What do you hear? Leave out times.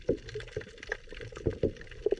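Underwater sound heard through a submerged camera: a muffled low water rumble with scattered clicks and knocks.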